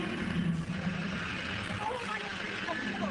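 Studio tour tram running, a steady low engine hum over road noise.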